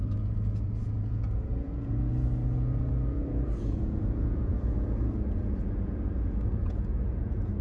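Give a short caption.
Car engine heard from inside the cabin over a steady low rumble.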